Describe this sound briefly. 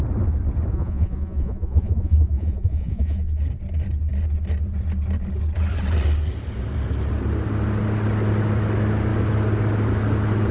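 Wind rushing loudly over the microphone of a flex-wing ultralight trike in flight.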